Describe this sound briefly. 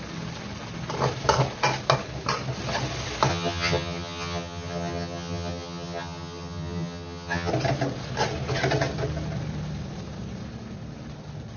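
Beef and green vegetables sizzling as they are stir-fried in a wok, with a metal spatula repeatedly scraping and clanking against the pan in short bursts of strokes.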